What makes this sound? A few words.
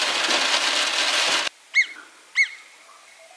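hiss, bird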